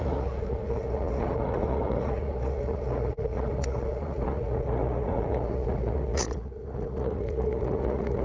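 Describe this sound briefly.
Wind and road noise on a camera riding on a moving bicycle, with a steady hum running throughout.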